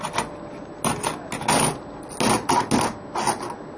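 Coins dropped one at a time into the hopper of a 3D-printed plastic coin sorter, about a dozen sharp, irregularly spaced clinks of metal on plastic and on other coins.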